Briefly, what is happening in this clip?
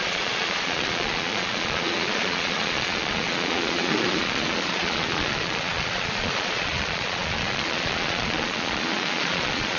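Water rushing steadily over a partly ice-covered waterfall.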